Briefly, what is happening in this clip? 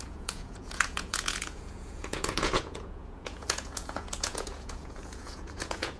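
A white protective wrap crinkling as it is pulled off a MacBook Air, in irregular bursts of rustling and crinkling.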